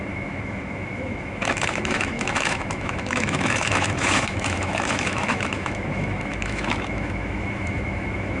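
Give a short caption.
Plastic snack packaging crinkling and crackling as hands pick wafer egg rolls out of a clear plastic tray.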